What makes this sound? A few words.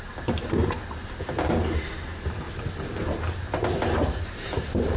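stirring spoon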